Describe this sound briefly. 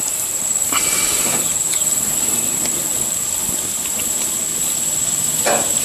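Dough pocket pies frying in a little oil in a pan: a faint, steady sizzle, with a few scattered clicks and knocks of the pan and pies being handled.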